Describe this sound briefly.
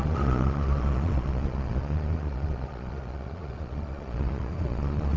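Motorcycle riding along.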